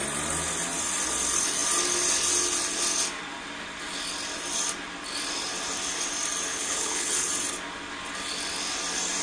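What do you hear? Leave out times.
Wood lathe spinning a mastic-wood goblet blank while a turning tool cuts the outside.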